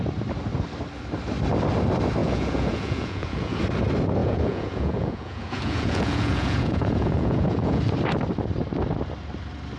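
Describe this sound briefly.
Small motorcycle running at low speed, its engine mixed with wind rumbling on the microphone; the sound swells and fades several times.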